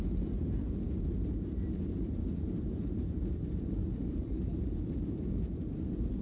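Steady low rumble of a Boeing 737-800 jet heard inside the passenger cabin as it moves on the ground just before takeoff.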